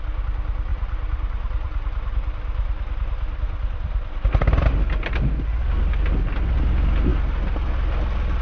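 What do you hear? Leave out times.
BMW GS boxer-twin engine running and revving as the rear tyre spins in loose dirt, its power cut in and out by the traction control, which interrupts the wheel spin.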